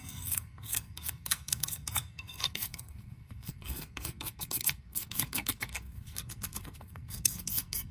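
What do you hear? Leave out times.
A razor blade scraping old gasket sealant off the machined metal gasket surface of a motorbike gearbox case, in quick bursts of short strokes.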